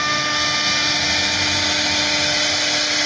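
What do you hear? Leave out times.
CNC router spindle running at speed, its bit cutting a relief pattern into a wooden door panel: a steady whine of several pitches over the hiss of the cut, at an even level throughout.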